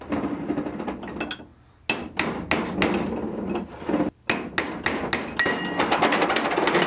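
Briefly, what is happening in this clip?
A ball-peen hammer strikes a brass hammer held as a drift, knocking the ring gear off a Ford 9-inch differential carrier. Sharp metal-on-metal taps come in groups.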